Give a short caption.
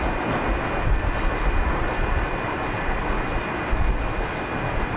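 Keio 7000 series field-chopper electric train running between stations, heard from inside car 7053. A steady rumble of wheels on rail, occasional low thumps, and a thin steady high whine.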